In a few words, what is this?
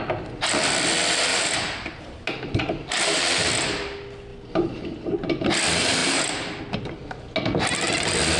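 power drill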